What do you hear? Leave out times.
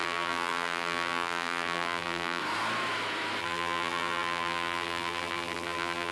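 Freshly rebuilt Dodge 1.8 inline four-cylinder engine running, revved by hand at the carburettor throttle linkage so its speed rises and falls.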